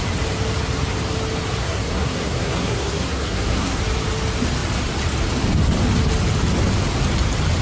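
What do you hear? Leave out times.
Heavy downpour of rain falling steadily.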